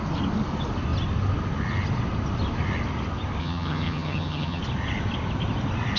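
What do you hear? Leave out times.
Mallard ducks quacking now and then over a steady low background rumble.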